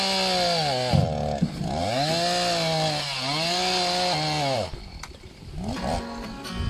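Stihl two-stroke chainsaw running at high revs, starting abruptly. Its pitch dips and recovers a couple of times, as when the chain bogs in wood and frees again, and it drops away about four and a half seconds in.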